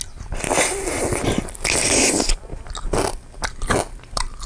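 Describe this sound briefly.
Crunching bites and chewing of crisp mini Korean oriental melon (chamoe), picked up close by a lapel microphone: a steady run of small chewing clicks.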